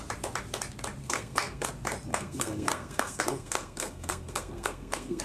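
A small group clapping by hand: quick, even, separately audible claps, about five or six a second, applauding the presentation of an honour certificate.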